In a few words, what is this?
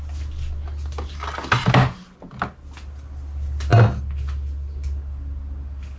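espresso machine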